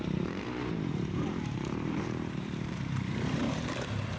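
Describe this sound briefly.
Enduro dirt bike engine revving hard, its pitch rising and falling several times as the throttle is worked.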